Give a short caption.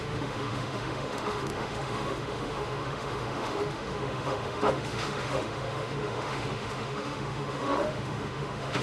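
Water rushing into a lock chamber as the sluices let it fill.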